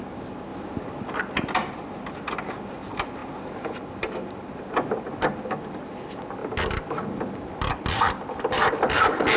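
Hand ratchet clicking as screws are driven in to fasten a headlight-side corner light, at first only scattered handling clicks, then runs of rapid ratcheting from about six and a half seconds in.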